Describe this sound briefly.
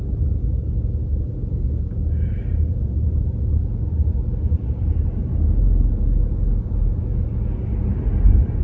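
Low, steady rumble of traffic and an idling car, heard from inside the cabin of a car stopped in a queue.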